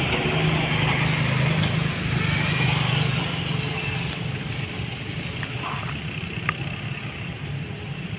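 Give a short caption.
Outdoor background noise.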